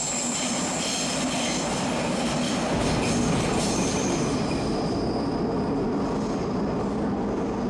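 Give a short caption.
Berlin S-Bahn class 485 electric train passing close on a curve, its wheels squealing high on the rails.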